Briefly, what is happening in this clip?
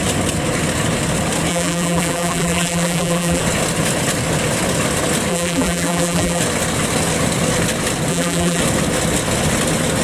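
Kubota DC-105X combine harvester running steadily under load, its diesel engine and threshing machinery working as it cuts flattened rice while crawling through floodwater.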